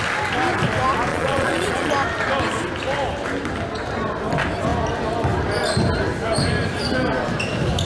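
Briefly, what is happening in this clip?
Basketball game in a reverberant school gym: the ball bouncing on the hardwood court and sneakers moving amid spectators' chatter and shouts.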